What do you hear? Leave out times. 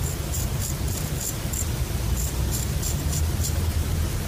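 Riccardo Tonarini 7/8 straight razor scraping through lathered stubble in short, quick strokes: a faint, crisp rasp coming in several runs of strokes with brief pauses between them.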